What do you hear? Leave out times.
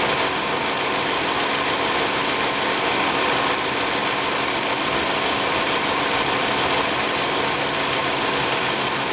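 2016 Nissan Versa's belt-driven A/C compressor running over the idling engine, heard close up in the engine bay: a steady mechanical whir with a faint steady whine, the normal sound of a healthy compressor on a new car.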